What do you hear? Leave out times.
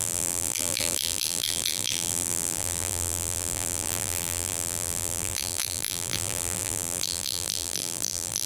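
Metal tent stake being hammered into forest ground with a large knife.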